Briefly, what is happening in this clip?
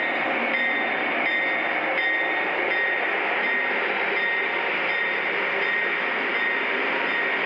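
Lionel Legacy O-gauge diesel locomotives and freight cars rolling along three-rail track.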